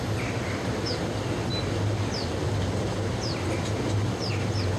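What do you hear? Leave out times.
Narrow-gauge mine railway train approaching through a tunnel: a steady low rumble that swells and eases a little. A small bird chirps over it again and again, short falling calls.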